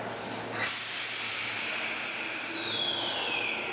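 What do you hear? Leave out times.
Tokyo Metro 05 series subway train starting off from the platform.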